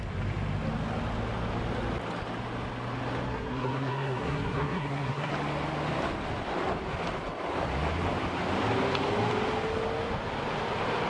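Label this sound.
car engine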